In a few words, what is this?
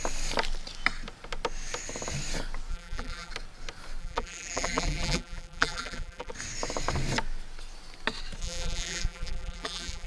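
knife sharpening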